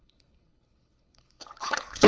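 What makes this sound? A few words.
glass breaking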